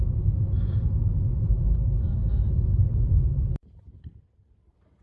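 Steady low rumble of road and engine noise heard inside a moving car's cabin on a paved road. It cuts off abruptly about four seconds in and gives way to quiet outdoor ambience.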